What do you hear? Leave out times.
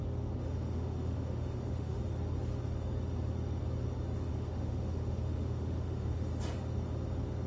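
Steady low hum of kitchen equipment, with a few faint taps of a knife on a plastic cutting board as fish is sliced.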